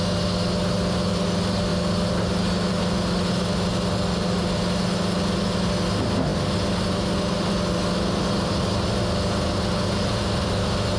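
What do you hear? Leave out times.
Wood-Mizer portable band sawmill running at a steady engine speed while sawing a poplar log.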